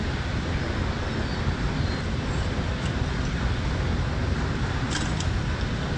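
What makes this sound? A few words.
workshop ambience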